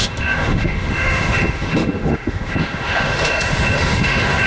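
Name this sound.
train horn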